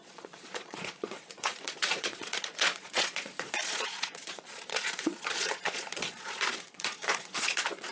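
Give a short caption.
Latex twisting balloons being handled and twisted into bubbles, the inflated rubber rubbing against itself and the hands in a dense, irregular run of short scratchy squeaks and crinkles.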